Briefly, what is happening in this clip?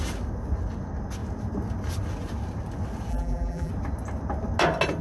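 Ratchet tightening the mounting bolt of a semi truck's front shock absorber.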